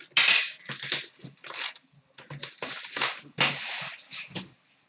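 Packaging of a sealed trading card box being torn and crinkled open by hand: irregular rustling and ripping, loudest about half a second in and again past three seconds.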